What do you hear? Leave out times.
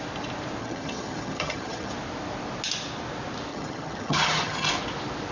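Metal hanging-file bar rails and fittings being handled.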